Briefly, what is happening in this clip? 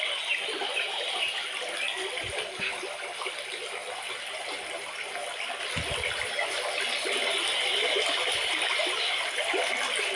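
Water trickling and lapping in a shallow pool as a pygmy hippo calf moves through it, a steady running-water sound.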